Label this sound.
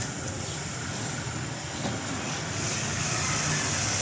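vehicle engine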